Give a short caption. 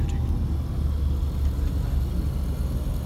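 Steady low road and engine rumble inside the cabin of a moving car.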